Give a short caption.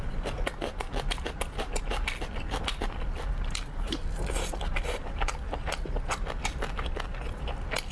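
Close-miked eating sounds: crunching bites into a whole raw red onion and chewing of tender braised pork fan bone, dense with small crackles.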